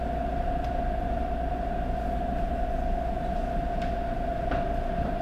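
Steady low rumbling drone with a single held tone above it, cutting off suddenly near the end.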